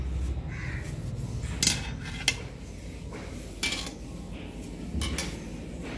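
Several sharp clinks and knocks of hard objects being handled. The loudest two come about two seconds in, with more near four and five seconds.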